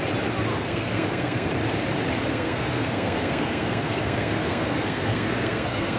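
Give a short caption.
Shallow mountain stream rushing over rocks and small rapids, a steady, unbroken rush of water.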